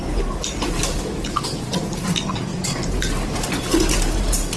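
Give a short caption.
Close-miked chewing of a hand-fed mouthful of rice with chicken skin curry and fried pointed gourd.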